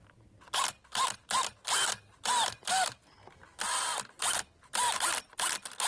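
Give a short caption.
DeWalt cordless drill/driver run in a rapid series of short trigger pulses, a dozen or more, its motor whining up and down in pitch with each one, as it eases stainless steel screws through a tail light into the camper's aluminium wall.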